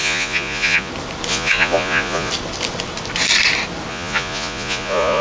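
Persian kittens stirring in a cloth-lined woven basket: soft rustling and scratching, with one sharp click a little over a second in.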